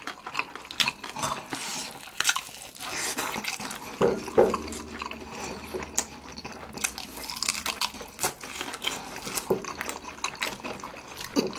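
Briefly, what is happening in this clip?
Close-up eating sounds of two people chewing glazed fried chicken drumsticks and jjapaghetti noodles: wet chewing, lip smacks and sticky clicks, one after another.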